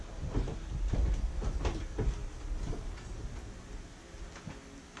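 Irregular knocks and clatter over a low rumble of handling and movement, from a person moving about with a plastic laundry basket. The sound grows quieter near the end.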